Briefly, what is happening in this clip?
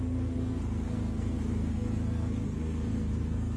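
Personal watercraft (jet ski) engine running steadily under way, with water rushing past the hull.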